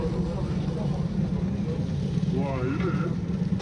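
Street-food stall ambience: a loud, steady low rumble, with a voice briefly past the middle and a couple of sharp metallic taps near the end, as from a spatula on the steel griddle.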